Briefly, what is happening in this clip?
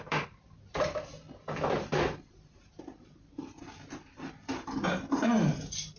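A person moving about and handling small objects: irregular knocks, clicks and rustles.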